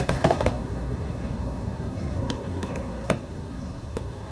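Light clicks and taps of hands working the fittings of a homemade drum carder while loosening a roller. A quick cluster of clicks comes at the start, then single clicks spaced over the rest.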